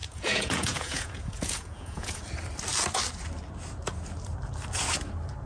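A few scattered knocks and clicks from handling a cordless impact wrench as it is taken off the wheel and set down on concrete, the loudest about half a second in, over a low steady rumble. The wrench itself is not running.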